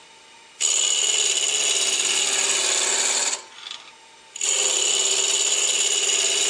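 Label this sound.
wood lathe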